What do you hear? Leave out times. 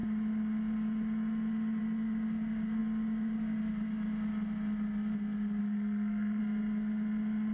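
Motorcycle engine running steadily at cruising speed.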